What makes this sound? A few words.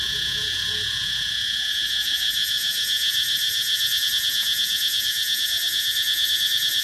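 insects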